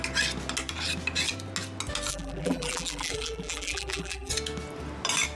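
Steel spoon scraping and clinking against a steel mixer jar and mesh strainer as thick ground kokum paste is scraped out for straining: irregular clinks and scrapes, the loudest about five seconds in.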